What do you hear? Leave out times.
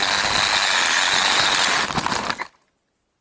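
WLtoys A959 1:18 RC buggy driven fast on gravel: the high whine of its electric motor and gears rises and falls with the throttle, over a steady crunch and rattle of gravel under the tyres.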